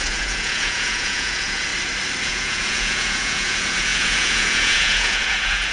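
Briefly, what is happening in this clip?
Go-kart engine running on track, its pitch rising and falling again and again as it accelerates and slows through corners, with wind buffeting the microphone.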